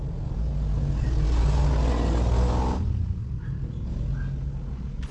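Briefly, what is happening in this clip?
Roosters crowing over a steady low rumble.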